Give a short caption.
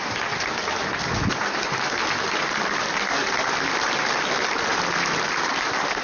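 A roomful of people applauding steadily, a dense patter of many hands clapping.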